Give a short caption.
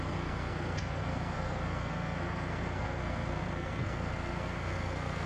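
Belt grain conveyor running, shelled corn pouring onto the moving belt over a steady low machine hum.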